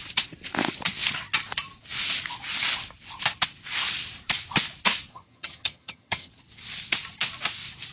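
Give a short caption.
Machete slashing through tall grass: a run of sharp, irregular cutting strokes and swishes.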